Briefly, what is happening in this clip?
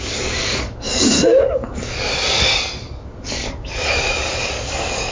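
A person's audible breaths and puffs of air: a string of short hissing exhalations.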